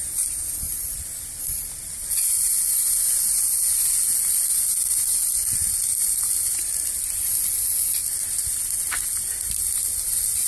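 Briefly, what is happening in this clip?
Chicken and pepper kebabs on metal skewers sizzling over a charcoal fire: a steady hiss with a few sharp pops from the coals.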